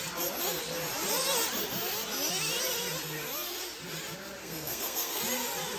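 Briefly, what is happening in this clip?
Several radio-controlled off-road buggies racing at once, their motors constantly rising and falling in pitch as they accelerate and back off through the corners.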